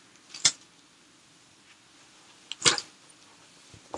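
Two brief rustles of yarn skeins being handled, one shortly after the start and a longer one about three seconds in, against near silence.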